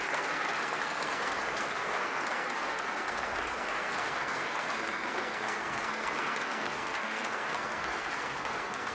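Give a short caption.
Concert audience applauding, a dense, steady clapping.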